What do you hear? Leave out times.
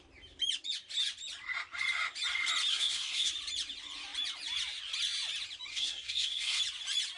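A flock of Indian ringneck parakeets squawking, many rapid high-pitched calls overlapping without a break.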